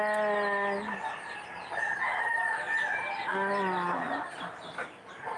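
Rooster crowing: one long crow at the start, and another shorter crow about three seconds in.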